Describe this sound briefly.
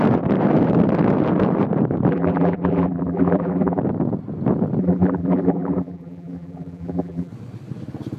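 Heavy wind buffeting the microphone on a moving motorbike, with the bike's engine running underneath.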